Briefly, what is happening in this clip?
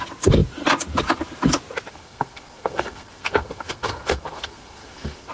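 Plastic clicks and knocks of a power plug and cord being handled and pushed into the socket of an extension cable reel.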